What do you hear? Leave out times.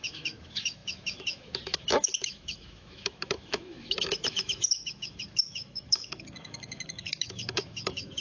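Lovebird chattering.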